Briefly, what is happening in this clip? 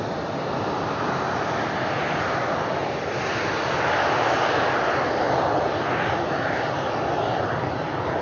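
J79 turbojet engines of F-4EJ Kai Phantom II fighters running on the ground.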